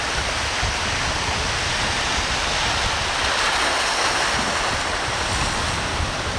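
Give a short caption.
Rough sea waves breaking and rushing, with wind buffeting the microphone.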